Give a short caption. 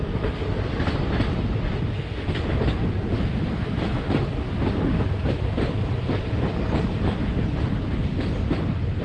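Passenger train running steadily, its wheels clicking over the rails under a constant rumble, heard from an open window beside the coach.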